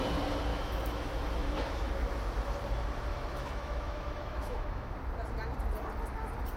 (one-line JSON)
{"title": "Innsbrucker Platz, Berlin, Deutschland - Innsbrucker platz S-Bahn Station", "date": "2012-06-27 15:37:00", "description": "For my multi-channel work \"Ringspiel\", a sound piece about the Ringbahn in Berlin in 2012, I recorded all Ringbahn stations with a Soundfield Mic. What you hear is the station innsbruckerplatz in the afternoon in June 2012.", "latitude": "52.48", "longitude": "13.34", "altitude": "39", "timezone": "Europe/Berlin"}